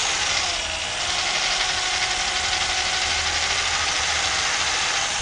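Electric drill running steadily, its bit boring into a snapped steel water-pump bolt on a truck engine; it stops right at the end.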